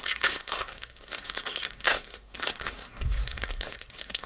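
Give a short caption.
Foil wrapper of a Pro Set 1990/91 soccer card pack crinkling and tearing as it is pulled open by hand.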